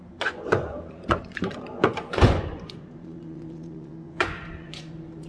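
Clicks and knocks of scope test leads and connectors being handled and plugged in, a pulse sensor lead going into the scope's channel C, with a heavier thunk about two seconds in and another about four seconds in. A faint steady low hum starts about two and a half seconds in.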